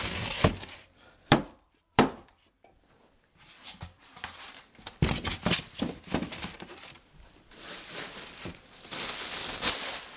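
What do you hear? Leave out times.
Styrofoam packing and a plastic bag being handled in a cardboard box: irregular rustling, scraping and crinkling.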